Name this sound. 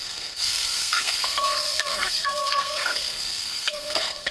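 frying onions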